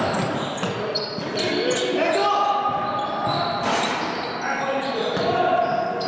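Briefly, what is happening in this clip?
A basketball bouncing on a hardwood gym floor during a game, with players' voices calling out, all echoing in a large gym.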